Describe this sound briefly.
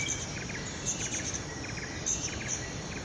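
Mountain stream rushing steadily over rocks, with forest songbirds singing over it.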